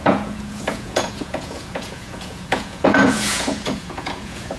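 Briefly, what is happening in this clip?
Metal clanks and clinks of a Crown PTH50 pallet jack hydraulic pump unit being turned over and set in a steel bench vise. A few sharp knocks.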